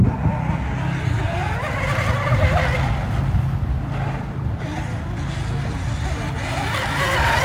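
Homemade RC rigger boat's 2845 brushless motor and propeller whining at high speed on a 4S battery. The whine swells and bends in pitch as the boat passes about two and a half seconds in, and is louder again near the end as it runs close by. A few low thumps at the start.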